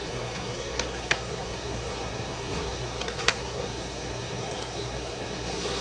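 A few scattered computer keyboard key presses and clicks, sharp and separate, over a steady low background hum, with a brief hiss about five and a half seconds in.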